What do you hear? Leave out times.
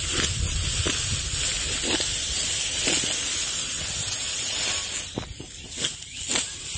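Dry rice straw rustling and crackling as it is handled and gathered into bundles, over a steady high hiss.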